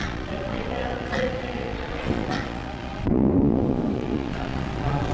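A single heavy thud about halfway through, the loudest sound here, over gym room noise with faint voices or breathing.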